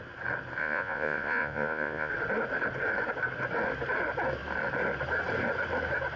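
Steady running noise of a Jeep Wrangler JKU Rubicon driving over sand, picked up by a camera mounted under the front axle: a continuous mix of drivetrain and tyres working in sand.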